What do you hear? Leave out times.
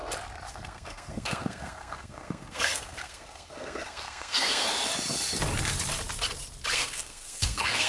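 Electric motor of a Traxxas Slash 4X4 RC truck spinning up.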